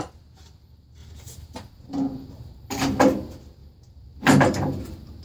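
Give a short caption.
Irregular knocks, clunks and scraping, as of objects being handled and set down.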